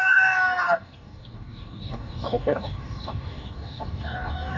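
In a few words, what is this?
rooster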